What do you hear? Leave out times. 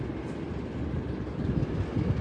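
British Rail class 08 diesel shunter's engine running steadily with a low hum.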